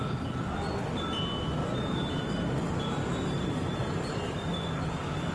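Small hanging metal chimes tinkling, many short high ringing notes starting one after another and overlapping, over a steady background hiss.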